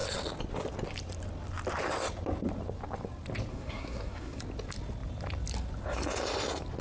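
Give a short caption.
Close-miked eating by hand: a person chewing and crunching mouthfuls of rice, curry and crisp fried food, with many small wet mouth clicks and a few louder crunchy bites.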